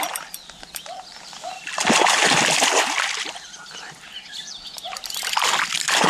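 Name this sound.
fish splashing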